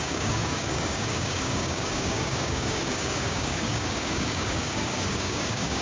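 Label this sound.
waterfall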